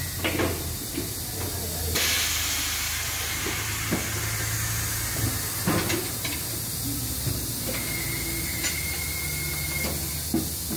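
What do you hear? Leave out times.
Tyre-changer workshop: a steady hiss of compressed air.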